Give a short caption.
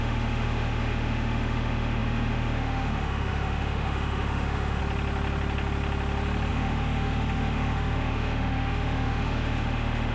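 Compact tractor's diesel engine running steadily as its front-end loader handles a heavy log; the engine note dips briefly several times as the loader works.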